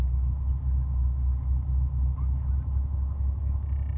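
Heavy truck's diesel engine running, heard from inside the cab as a steady low rumble.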